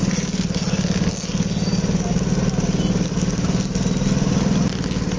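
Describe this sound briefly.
Motor-driven wooden sugarcane juice crusher running steadily with a low, even hum, with an occasional knock.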